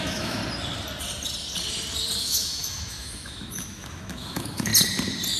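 Players running on a wooden sports-hall court with basketballs bouncing, thuds and knocks echoing in the large hall; the sharpest knocks come about four and a half seconds in.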